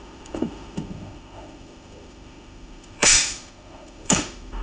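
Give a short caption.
Pliers and side cutters clicking and snipping on thin steel wire as a small coil spring is formed and its ends trimmed: separate sharp snaps.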